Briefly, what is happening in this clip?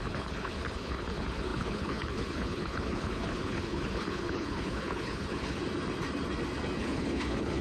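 Diesel freight locomotives running, heard from a car moving alongside the train, mixed with road and wind noise.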